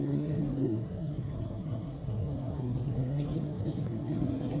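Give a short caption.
Tram heard from inside the car while riding along: a steady low running rumble, with a few brief humming tones that come and go.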